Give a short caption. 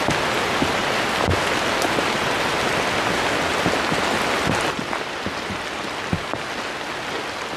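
Steady rain falling on wet ground.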